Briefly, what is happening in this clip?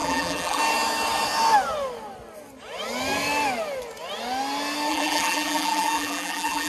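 Leaf blower running at full throttle, blowing debris out of the gutter.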